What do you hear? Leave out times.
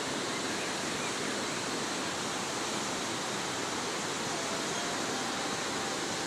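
Steady rush of fast-flowing mountain water.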